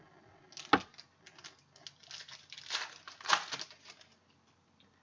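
A trading-card pack's wrapper being crinkled and torn open, a run of irregular crackles after one sharp knock about half a second in.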